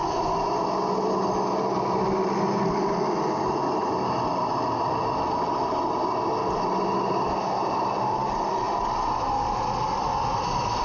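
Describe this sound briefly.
1/16-scale Heng Long T-90 RC tank driving, heard from on its own hull: a steady whine from its electric drive motors and gearbox over the rattle of its tracks.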